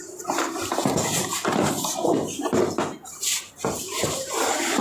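Irregular knocks, clicks and rustles from a plastic-wrapped infant car seat being handled and unwrapped, about a dozen sharp strikes spread unevenly.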